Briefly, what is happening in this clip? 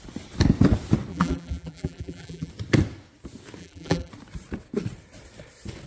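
Cardboard shipping box being handled and opened by hand.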